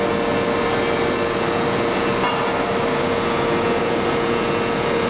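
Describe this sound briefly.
A 1250-ton hydraulic open-die forging press running: a loud, steady machine drone with a constant hum that holds without change.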